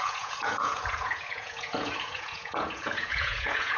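Chicken pieces sizzling as they fry in hot oil in a metal karahi, stirred with a wooden spoon that knocks against the pan several times.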